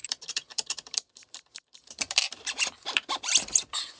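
Handling noise from a CNC router spindle and its cable: a quick run of light clicks and knocks, then, about two seconds in, roughly two seconds of scraping and rubbing as the metal spindle is taken out of its plywood mount.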